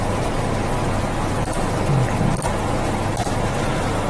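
Three faint computer mouse clicks, spread over the second half, against quiet room hiss.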